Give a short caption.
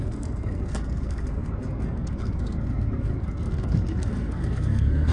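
Low road and engine rumble heard from inside a moving car.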